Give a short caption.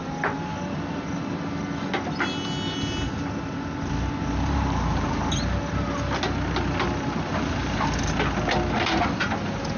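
JCB 3DX backhoe loader's diesel engine running steadily under hydraulic load as the arm dumps earth into a tractor trolley and swings back, with scattered clanks and knocks.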